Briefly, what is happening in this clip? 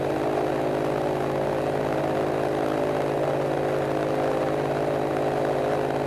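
Airboat's engine and air propeller running at a steady low speed.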